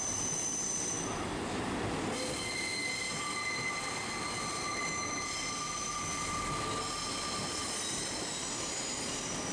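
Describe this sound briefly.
Class 158 diesel multiple unit running slowly into the platform.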